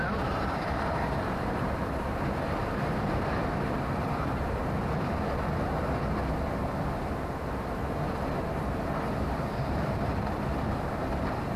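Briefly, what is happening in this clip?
Steady engine and road rumble inside a delivery truck's cab while driving, swelling and easing a little as it goes.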